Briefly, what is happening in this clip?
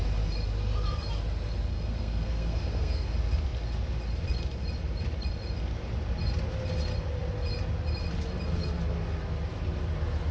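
Scania N230UD double-decker bus under way, heard from inside on the upper deck: its five-cylinder diesel engine and drivetrain rumble steadily, with a whine that rises and falls in pitch as the bus speeds up and slows.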